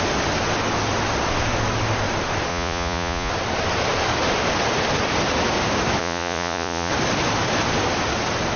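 Ocean surf breaking and washing over a rocky shore, a steady rush of water, with one wave swelling louder about six and a half seconds in.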